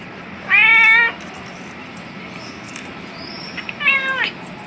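Cats meowing for food: two meows, the first about a second in and the second near the end, dropping in pitch as it ends.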